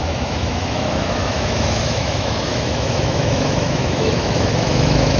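A motorcycle engine idling steadily: a low, even rumble with no revving.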